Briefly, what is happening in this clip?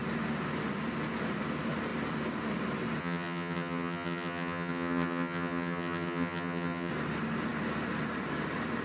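Cabin noise of a high-wing light airplane in level flight: the piston engine and propeller drone steadily, a low hum of several steady tones under an even rushing noise, with no change in pitch or level.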